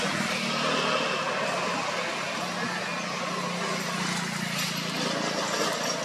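A motor vehicle's engine running with a steady low hum, over a broad background hiss.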